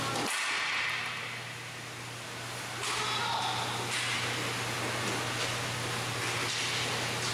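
Inline roller hockey play: sharp cracks and knocks of sticks and puck against the rink surface and boards, several times, over a steady low hum and general rink noise.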